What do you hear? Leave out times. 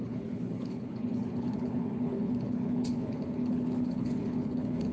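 Diesel railcar in motion heard from inside the passenger cabin.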